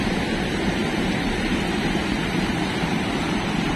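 Waterfall on a river running high with muddy floodwater after heavy rain: a steady, even rush of falling water.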